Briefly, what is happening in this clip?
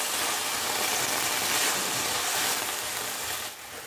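Chopped kale sizzling in hot coconut oil in a stainless steel pan while being stirred with a metal spoon.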